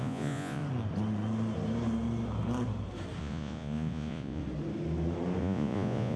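Rally car engines revving hard, the pitch climbing and dropping again and again with throttle and gear changes. There is a drop about three seconds in, then a long climb near the end.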